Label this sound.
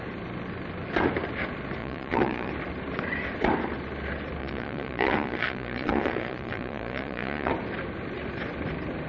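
tennis ball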